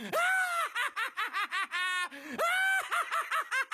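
A man's cackling laugh: rapid ha-ha bursts, twice rising into a long, high shriek.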